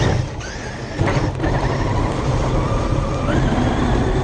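Onboard sound of a Traxxas X-Maxx RC monster truck driving on grass: its electric motor whines upward in pitch as it accelerates away, again about a second in and once more about three and a half seconds in, over a steady rumble of tyres and drivetrain.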